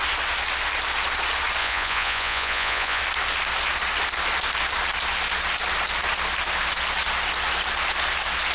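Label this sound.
applause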